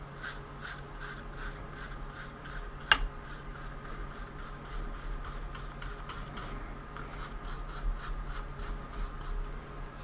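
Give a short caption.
A paintbrush scratching and rubbing across paper in runs of short, repeated strokes as acrylic paint is dragged on, over a steady low hum.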